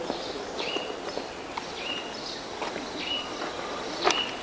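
A bird giving short chirps, repeated about once a second, over outdoor ambience. A single sharp click comes a little before the end.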